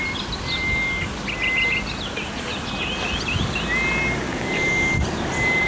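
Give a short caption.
Small birds calling: a short rising whistle repeated over and over, mixed with quick chirps and trills, over a steady background hiss.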